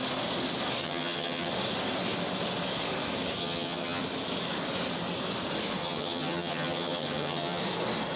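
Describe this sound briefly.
Vintage Carlisle & Finch No. 45 2-inch-gauge tinplate electric locomotive and freight cars running on the track, the motor whirring and the brass wheels running on the rails.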